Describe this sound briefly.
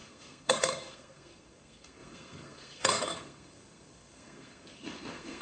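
Small metal accessories clinking as they are handled.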